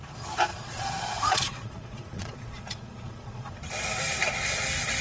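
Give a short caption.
Cordless drill running in three short bursts.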